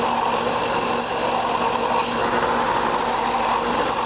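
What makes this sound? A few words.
belt sander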